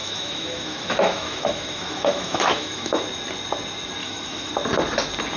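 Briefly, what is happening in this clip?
Scattered light clicks and knocks of small objects being handled on a workbench.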